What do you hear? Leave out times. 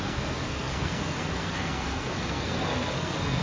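Steady background noise: an even hiss over a low hum, with no distinct event.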